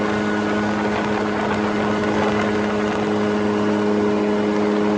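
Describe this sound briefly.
Yamaha WaveRunner jet ski engine running at a steady cruising speed of about 25 mph: a steady, even-pitched drone over a rushing noise.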